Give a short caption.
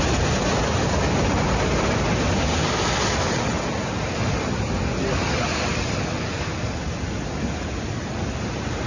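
Large king-tide waves surging and breaking against a concrete seawall, a continuous rushing wash that swells as each wave crashes, with wind buffeting the microphone.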